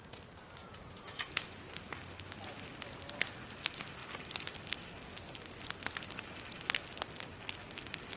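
Low flames burning through dry pine-needle litter, crackling and popping with many sharp, irregular snaps over a steady hiss. The snaps start about a second in and come thicker as it goes on.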